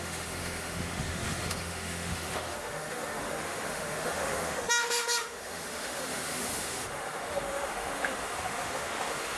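Off-road 4x4s driving past with their engines running, and one short car-horn toot about halfway through.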